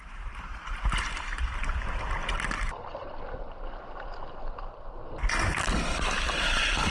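Seawater sloshing and lapping around a bodyboarder at the surface. It goes muffled for a couple of seconds, as when the microphone dips under water, then comes back louder with splashing near the end.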